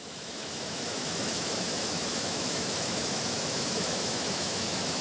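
Fast-flowing river rushing over rocks, a steady roar of white water that fades in over the first second or so.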